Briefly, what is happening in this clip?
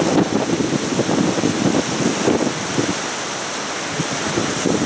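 Rushing water of a high, fast-flowing river, a steady churning noise.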